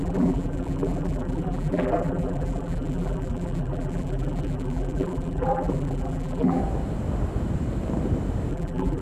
Lander Close, Old Hall - New Year's Fireworks
Fireworks on New Year's eve, and day, 2009 and 2010.